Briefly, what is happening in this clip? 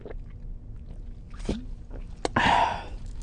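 Close-miked mouth sounds of eating and drinking: scattered small wet clicks of chewing and swallowing, gulps of cola from a plastic bottle.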